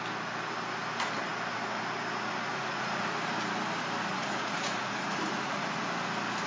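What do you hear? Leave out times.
Steady rushing noise of a restaurant kitchen, with a few sharp clicks and knocks of kitchen utensils.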